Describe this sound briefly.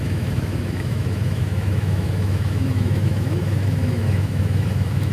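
Steady low hum of an engine running, with a couple of faint clicks.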